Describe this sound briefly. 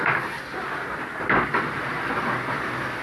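Frameless glass curtain panels sliding along their aluminium track, with a series of sharp knocks and clunks as the panels are pushed on and bump together, five in all.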